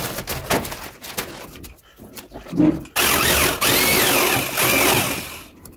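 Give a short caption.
Electric handheld paddle mixer stirring mortar in a bucket, its motor whining in repeated bursts with short pauses between.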